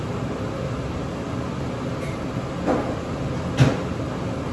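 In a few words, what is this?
hum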